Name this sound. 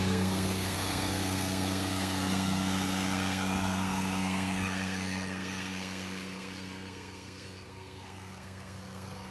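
tractor engine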